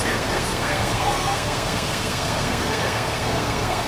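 Outdoor street ambience: a steady low rumble of road traffic, with faint voices in the distance.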